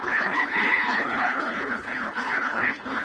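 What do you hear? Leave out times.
A large flock of domestic itik ducks quacking all at once in a dense, continuous chorus.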